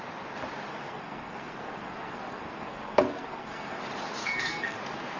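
Steady room hiss with one sharp click about three seconds in, and two faint short high tones near the end.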